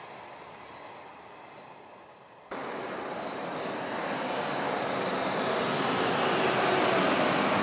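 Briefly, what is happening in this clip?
Container freight trains' wagons rolling past on the rails with a steady noise. The first fades as it draws away.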